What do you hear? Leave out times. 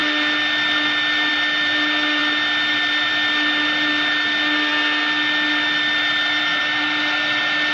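W1325CR CNC router spindle running steadily with a high whine as its bit carves a wooden cylinder turning on the rotary axis, a lower hum wavering slightly underneath.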